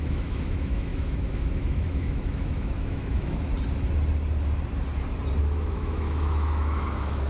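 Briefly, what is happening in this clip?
Empty coal hopper cars of a CSX freight train rolling past: a steady low rumble of wheels on rail.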